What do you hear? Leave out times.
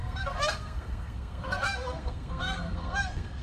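A flock of geese flying overhead in a V formation, honking: many short calls, repeated irregularly and overlapping.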